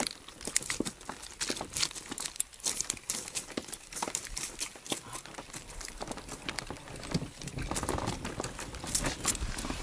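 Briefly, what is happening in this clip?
Wire-mesh fish keepnet full of perch being hoisted and weighed on a hanging scale: rapid, irregular rattling and knocking of the wire and its catch, with wind rumbling on the microphone.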